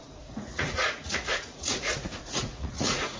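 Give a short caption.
Kitchen knife slicing through celery stalks and striking a wooden cutting board.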